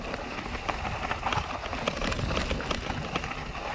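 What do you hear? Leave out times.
Canyon Neuron mountain bike rolling downhill over a damp dirt and stone trail: a steady rush of tyre and wind noise with many short clicks and knocks as the bike rattles over stones and roots.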